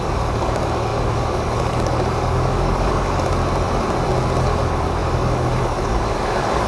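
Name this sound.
airplane engine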